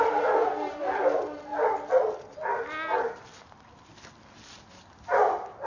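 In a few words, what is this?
hounds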